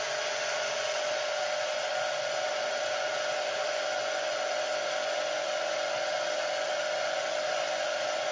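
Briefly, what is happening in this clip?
ZX7045 mill-drill cutting aluminium plate with a small end mill: a steady spindle whine with cutting noise.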